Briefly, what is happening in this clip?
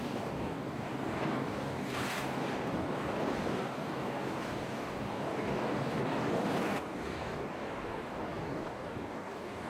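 Ocean surf and breaking waves, with wind buffeting the microphone.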